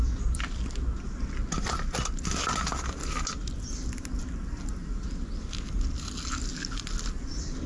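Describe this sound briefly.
Close-up crunching and chewing as a crisp, Lay's-coated fried chicken drumstick is bitten and eaten.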